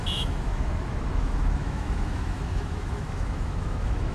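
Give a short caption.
Road traffic passing close by: a steady rumble of vehicles.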